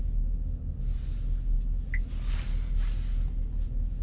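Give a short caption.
Steady low rumble inside a van's cabin.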